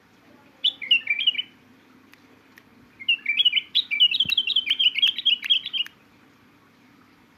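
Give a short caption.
Caged white-eared bulbul singing.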